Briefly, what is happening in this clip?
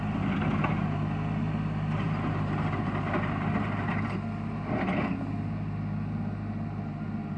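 Kubota L3240 tractor's diesel engine running steadily as the tractor moves over gravel.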